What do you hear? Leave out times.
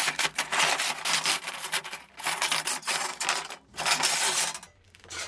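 Handheld power tool working metal.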